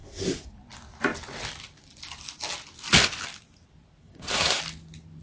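Plastic packaging crinkling and tearing as a wrapped crystal is pulled open by hand, in several short rustles, the loudest a little past two and a half seconds in.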